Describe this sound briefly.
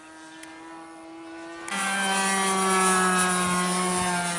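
Evolution 15cc gasoline engine of a radio-controlled model airplane, turning a 13x6 propeller in flight.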